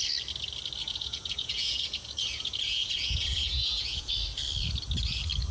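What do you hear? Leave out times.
Swiftlet calls from the bird house's tweeter speakers, tested as a lure sound: a dense, rapid twittering and chirping that continues without a break.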